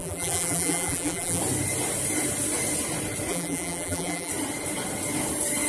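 Flow-wrapping (pillow-type) packing machine running steadily, a continuous mechanical clatter with a strong high hiss and a faint steady whine over it.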